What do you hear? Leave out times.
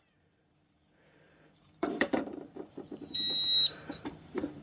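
Fire alarm sounder on a conventional fire alarm system sounding a rapidly alternating two-tone alarm, set off by an ionization smoke detector going into alarm.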